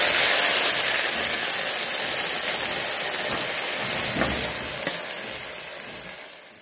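Green flower buds of a wild leafy green dropped into hot oil in a kadhai, sizzling loudly the moment they hit the oil and slowly dying down, then cutting off near the end.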